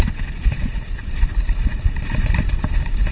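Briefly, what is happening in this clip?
Mountain bike rolling over a bumpy dirt trail: a low rumble with irregular rattling knocks as it jolts over the ground, and wind on the microphone.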